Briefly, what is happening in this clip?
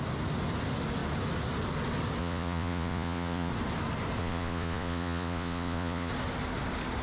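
Combine harvester running while harvesting corn: a continuous loud machine hum with a steady low tone.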